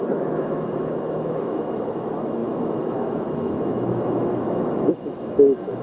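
Reverberant ambience of a large hangar hall with indistinct distant voices. About four and a half seconds in come two short, loud pitched sounds half a second apart, and a steady low hum sets in shortly after.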